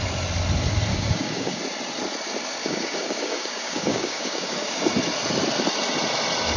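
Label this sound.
truck engine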